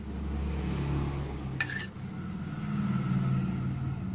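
A low motor drone, like a vehicle engine running nearby, wavering up and down in pitch. Over it, a spoon clinks sharply against a steel serving bowl twice: once about two seconds in and again at the end.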